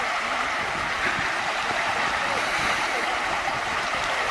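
Steady outdoor ambience at the water's edge: an even hiss like gently moving water, with no distinct event standing out.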